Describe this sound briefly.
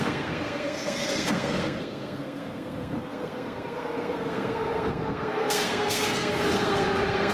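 Moscow metro train pulling away from a station platform.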